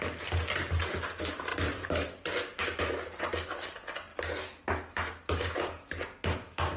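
Metal cutlery stirring dry flour, sugar and baking powder in a plastic mixing bowl: a quick, irregular run of scraping and tapping strokes, a few a second, as the utensil hits the bowl's sides and bottom.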